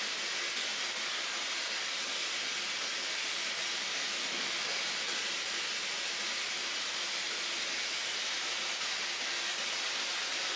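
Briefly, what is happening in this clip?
Steady hiss of radio static from an SB-7 spirit box sweeping the radio band, with no voice coming through.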